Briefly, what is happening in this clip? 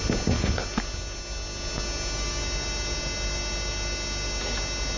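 Steady electrical hum.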